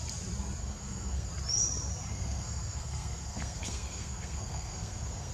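Steady high-pitched insect drone at two pitches over a low rumble, with one short rising chirp about one and a half seconds in.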